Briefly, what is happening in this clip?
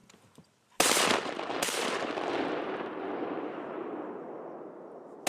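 Three shotgun blasts fired at ducks over a pond.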